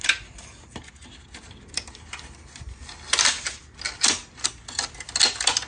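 Clicks and clacks of plastic and sheet-metal printer parts being handled while wiring is pulled free from the printer's frame. There are a few scattered sharp clicks at first, then a quicker cluster of louder ones in the second half.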